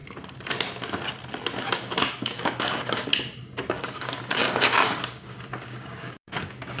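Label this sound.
plastic packaging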